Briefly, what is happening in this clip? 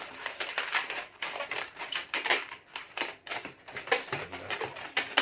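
Inflated latex modelling balloons being squeezed and twisted by hand: a continuous, irregular run of rubbery squeaks and rubbing.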